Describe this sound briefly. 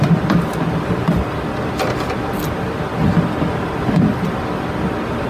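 Black plastic grid mounting board and fishing line clicking and knocking irregularly as gloved hands wrap and tie the line around a sphagnum moss ball to mount a staghorn fern.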